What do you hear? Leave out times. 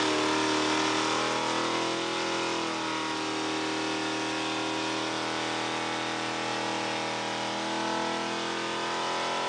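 New Edge Ford Mustang's engine held at high revs through a burnout, loud and sustained.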